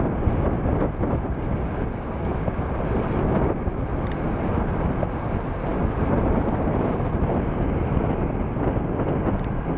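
Strong storm wind buffeting the microphone in a steady low rumble, over small wind-whipped waves breaking and washing onto a gravel lakeshore.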